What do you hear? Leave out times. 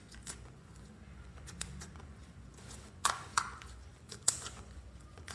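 White glitter slime being kneaded and pressed by fingers, giving scattered sticky clicks.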